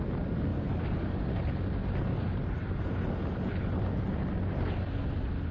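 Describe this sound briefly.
ATV engine running while riding, heard from onboard the quad.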